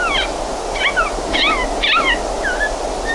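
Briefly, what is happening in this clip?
Siberian jay calling.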